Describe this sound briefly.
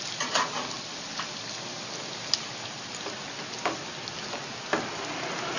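Breaded croquettes deep-frying in a vat of hot oil: a steady, crackling sizzle throughout, with occasional sharp clicks and knocks.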